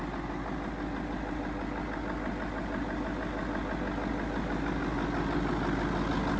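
Doosan V158TIL 14.6-litre twin-turbo V8 marine diesel with a mechanical Bosch inline injection pump, running at a steady idle with no gearbox connected. It gets slightly louder toward the end.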